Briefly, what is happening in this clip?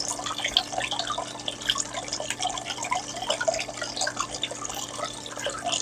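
Water jets spraying and dripping inside a Goldbox gold concentrator's clear cover as it washes heavy volcanic black sand: an irregular patter of small splashes over a steady low hum.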